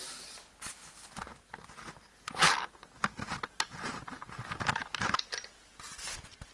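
VEX robot's arm mechanism (motors, gears and metal frame) clicking and rasping irregularly as the arm swings, with one sharp, louder rasp about two and a half seconds in.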